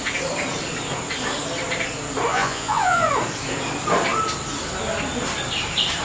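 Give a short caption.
Kittens mewing faintly as they jostle to suckle from the mother cat: a few short mews.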